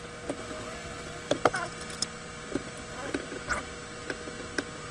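Small clicks and taps of a screwdriver and metal parts on an airsoft AEG gearbox shell as the halves are held together and screws are started. There are irregular clicks throughout, the loudest a pair of sharp ones about one and a half seconds in, over a faint steady hum.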